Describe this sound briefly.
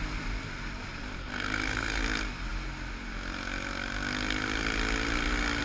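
Sport quad (ATV) engine running hard under way, its note climbing again and again and dropping back as the throttle is worked and the gears change.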